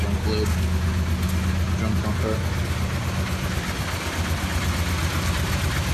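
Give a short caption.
1998 Ford F-150's 4.6-litre V8 idling steadily, with an even, rapid pulse.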